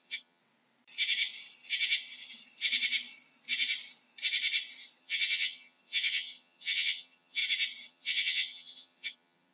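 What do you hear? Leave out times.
Katydid calling.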